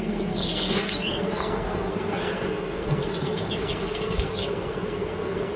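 Honeybees buzzing around open hives: a steady, even hum with a few short high chirps over it early on and a quick high trill about three and a half seconds in.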